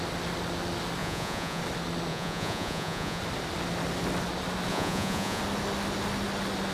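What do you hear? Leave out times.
A model plane's motor and propeller running steadily, heard from an onboard camera, with heavy wind rush over the microphone.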